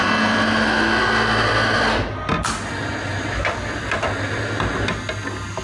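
PU gasket pouring machine's dispensing head running: a steady whirring hiss for about two seconds that starts and stops abruptly, followed by a sharp click. Then a scatter of light clicks and knocks from the plastic boxes being handled.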